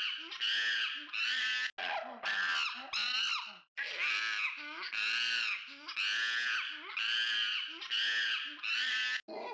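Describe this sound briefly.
Monkey screaming.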